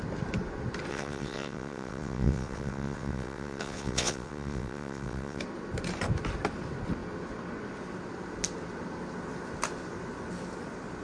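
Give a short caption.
Corded electric hair clipper running with a steady buzz. Scattered knocks and rubbing come from the phone being handled close to the microphone.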